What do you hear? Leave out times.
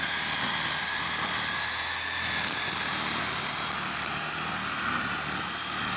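Electric drill with a grass-cutting attachment spinning at high speed, a steady high-pitched motor whine with the whir of the cutter through grass.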